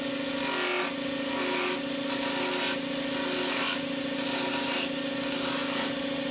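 Wood lathe motor humming steadily while a turning tool cuts into a spinning wooden spindle blank in short scraping strokes, about one a second, the first the loudest.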